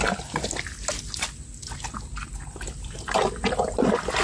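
Wet mud squelching and sucking as hands dig down into a mantis shrimp burrow in soft tidal mud, in short irregular bursts that grow louder near the end.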